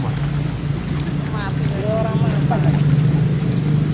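A motor running with a steady low drone, under the chatter of distant voices.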